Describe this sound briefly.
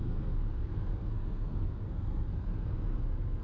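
A 1994 Lexus ES300 with a V6 engine driving at a steady pace, its engine and road noise giving a steady low rumble.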